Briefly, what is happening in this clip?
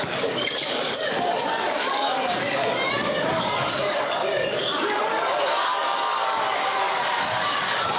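A basketball bouncing on a hardwood gym floor under a steady hubbub of many voices and crowd chatter echoing in the gymnasium.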